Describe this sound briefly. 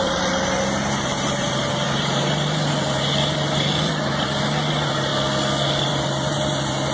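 Heavy diesel engines of a John Deere wheeled harvester and a fully loaded log truck working under load as the harvester pulls the stuck truck.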